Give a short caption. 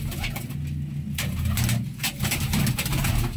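Domestic pigeons cooing in a small loft, repeated low coos throughout. Several loud rustling bursts fall mostly in the first two-thirds.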